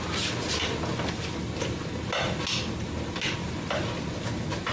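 Pots and kitchen utensils knocking and clicking on the stove: a handful of sharp, separate clicks, the two loudest about two and a half seconds in.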